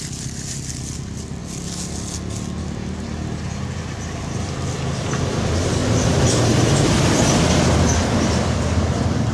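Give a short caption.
Engine and road noise of a moving motor vehicle, heard from on board.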